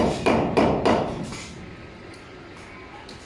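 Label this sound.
hammer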